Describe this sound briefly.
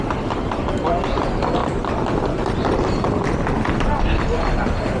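Murmur of voices around an open-air kiosk.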